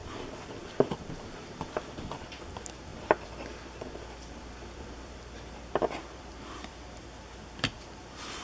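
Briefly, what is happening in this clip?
Trading cards slid and flicked one behind another, making scattered soft clicks.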